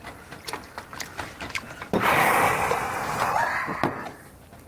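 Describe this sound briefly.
Kitchen clatter: utensils clicking and scraping against bowls and dishes.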